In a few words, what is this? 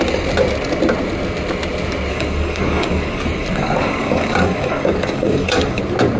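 pigeon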